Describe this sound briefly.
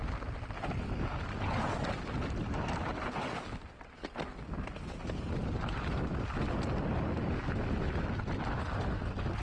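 Mountain bike descending a dirt trail: wind rushing over the microphone, tyres running over loose dirt and stones, and the bike rattling over bumps.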